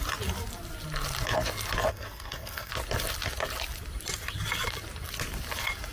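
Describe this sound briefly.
Hands mixing grated plantain and corn starch in a glass bowl.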